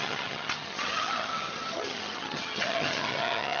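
Rink sound of a live ice hockey game: a few sharp clicks of sticks and puck on the ice over a steady arena hum, with faint voices of players or crowd calling out.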